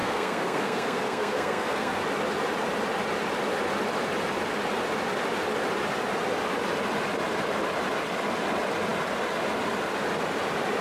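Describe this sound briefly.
Small rocky stream rushing over boulders in a steady white-water rush.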